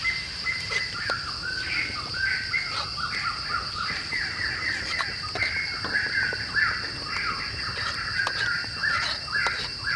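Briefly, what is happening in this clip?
Birds chirping and calling over a steady, high insect drone.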